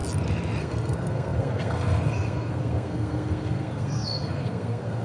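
Steady low rumble of wind and water on the river, with one short falling bird chirp about four seconds in.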